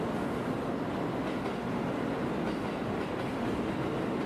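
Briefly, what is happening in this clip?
Tokaido Shinkansen train running noise.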